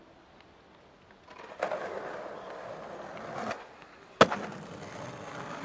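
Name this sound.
skateboard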